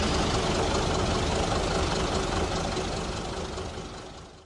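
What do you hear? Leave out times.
Diesel locomotive engine running as it pulls away, slowly fading.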